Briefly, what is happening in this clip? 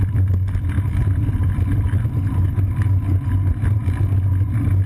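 Steady, loud low rumble of wind and road vibration on a bicycle's seat-post-mounted action camera while riding through city traffic.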